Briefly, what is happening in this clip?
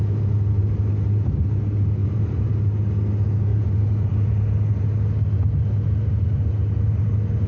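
Hillman Super Minx's four-cylinder engine running steadily at cruising speed, heard from inside the cabin as a steady low drone with a hiss of road noise.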